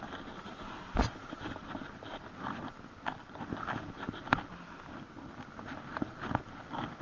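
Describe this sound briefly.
Close handling noise from a baitcasting rod and reel held against the microphone: continuous scraping and rustling.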